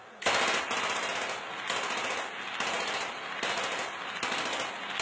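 AK-47-type assault rifle fired into the air on full automatic, a long stream of rapid shots starting about half a second in.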